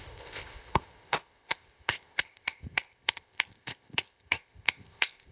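A knife being knocked down through a short chestnut stick to split it lengthwise in two. There are about fourteen sharp wooden knocks, roughly three a second, starting about half a second in, after some low rustling.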